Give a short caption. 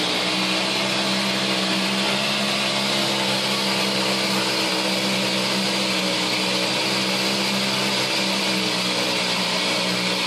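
Mariner 2 hp two-stroke outboard running in a test tank, its propeller churning the water.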